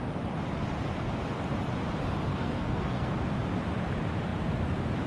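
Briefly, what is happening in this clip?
Steady noise of surf breaking on a sandy beach, mixed with wind buffeting the microphone.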